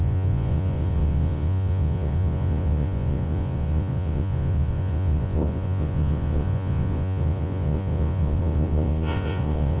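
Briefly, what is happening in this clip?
Road traffic: a steady low rumble of engines.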